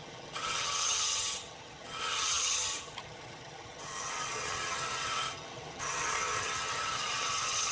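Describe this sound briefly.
Wood lathe running with a steady hum while a turning gouge cuts the spinning wood blank.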